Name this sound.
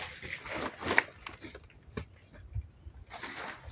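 dry leaves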